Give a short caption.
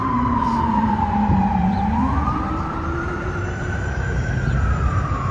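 Fire engine siren wailing.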